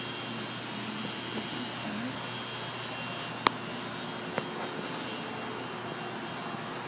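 Steady background hum of a machine shop, with one sharp click a little under three and a half seconds in and a fainter click about a second later.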